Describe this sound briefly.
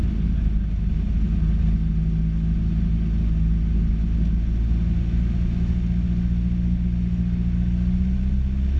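Cessna 152's four-cylinder Lycoming O-235 engine and propeller running at power, heard inside the cabin during the take-off roll.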